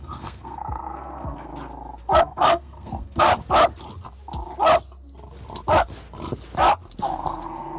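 A terrier inside a van growling and barking through the closed window at a person outside, guarding the van. A low growl for the first couple of seconds, then a string of about seven sharp single barks, and growling again near the end.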